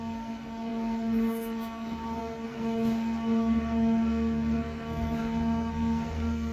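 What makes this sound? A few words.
hum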